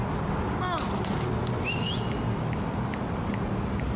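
Steady low outdoor rumble, with a few faint clicks and a short voice-like call about a second in.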